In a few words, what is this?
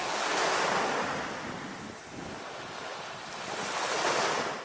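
ocean waves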